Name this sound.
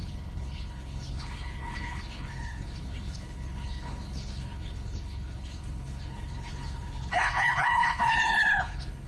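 rooster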